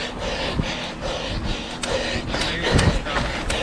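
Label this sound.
crowd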